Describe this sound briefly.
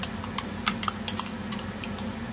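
A metal spoon clicking and tapping against the inside of a mayonnaise jar while scooping mayonnaise out.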